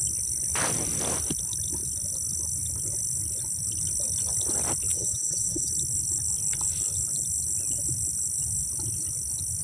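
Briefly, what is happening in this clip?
Steady, high-pitched chorus of field insects such as crickets shrilling without a break, over a low steady rumble, with a few faint brief rustles.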